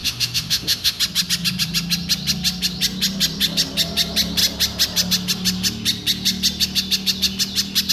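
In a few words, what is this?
spiderhunter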